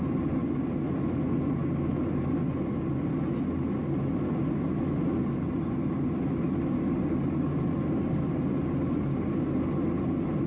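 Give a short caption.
Steady in-flight cabin noise of a Boeing 737-800 heard from a seat over the wing: the CFM56 jet engines and the airflow make a low, even rumble with a faint steady hum above it.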